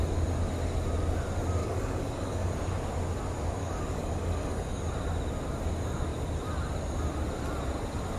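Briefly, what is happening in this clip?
Orange-and-white cat meowing.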